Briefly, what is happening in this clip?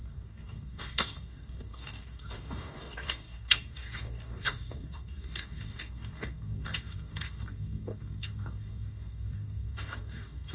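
Close-up chewing and biting of boneless fried chicken: wet mouth sounds with many short, sharp crunches and clicks. A steady low hum runs underneath.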